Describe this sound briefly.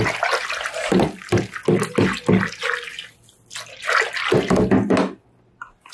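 A hand whisk stirring methyl cellulose powder into water in a plastic tub, mixing the thickener to dissolve it. A few short splashes come first.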